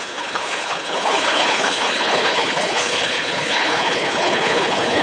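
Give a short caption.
Freight train's boxcars and tank cars rolling past at track speed.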